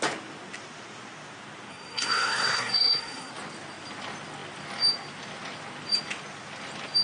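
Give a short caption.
Teknek CM4 750 contact cleaning machine running with a low steady hum.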